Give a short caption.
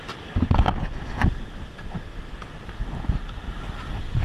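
Ocean surf washing around a rock.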